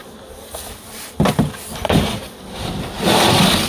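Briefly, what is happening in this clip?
Wooden beehive being opened and handled.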